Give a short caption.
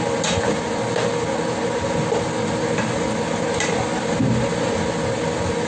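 Chicken and broth bubbling in a steel pot over a steady electric cooktop hum.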